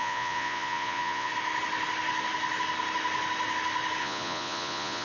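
Electric stand mixer running at high speed, its wire whisk beating eggs and sugar in the steel bowl, with a steady motor whine. The tone changes slightly about three and a half seconds in.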